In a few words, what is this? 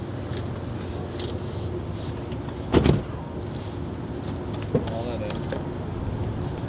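traffic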